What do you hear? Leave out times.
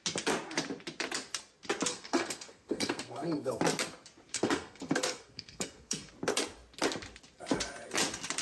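Mahjong tiles clacking against each other and the table mat as players draw, place and arrange them: a quick, irregular run of sharp clicks and knocks, with voices talking briefly in between.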